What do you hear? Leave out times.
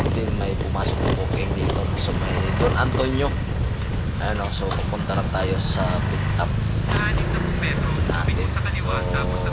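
Steady low rumble of a motorcycle riding at street speed, with wind on the helmet-mounted microphone, and the rider talking over it now and then.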